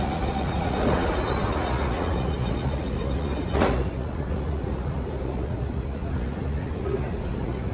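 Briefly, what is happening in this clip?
Bombardier Movia C951 metro train pulling out of an underground station.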